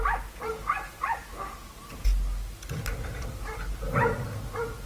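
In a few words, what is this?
dog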